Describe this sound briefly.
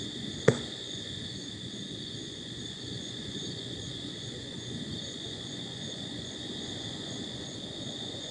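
Night-time crickets chirping in a steady high trill, with a few sharp clicks.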